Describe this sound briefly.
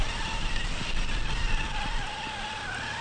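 Electric RC crawler truck with a brushless motor driving through grass and mud.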